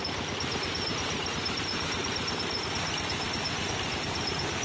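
Tube-well pump engine running steadily, with an even, continuous chugging.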